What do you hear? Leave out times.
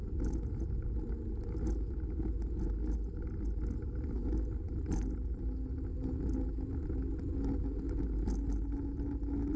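Bicycle riding along a paved road, heard from a camera on the bike: heavy wind rumble on the microphone over a steady hum from the moving bike.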